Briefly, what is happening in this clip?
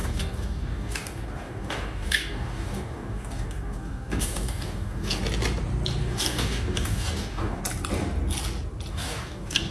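Crisp potato chips being bitten and chewed, with many sharp, irregular crunches.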